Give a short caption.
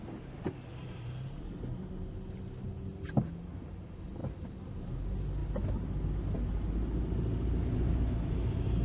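Car heard from inside the cabin.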